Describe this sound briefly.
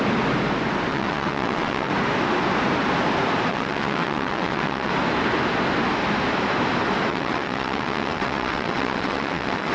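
Steady, even rushing background noise of an open-air metro platform, with no distinct events and no train passing.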